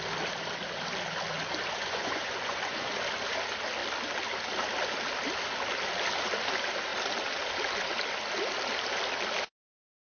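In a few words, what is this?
creek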